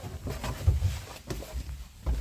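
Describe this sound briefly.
Footsteps going down a staircase: a run of uneven low thuds with light scuffs and rustling.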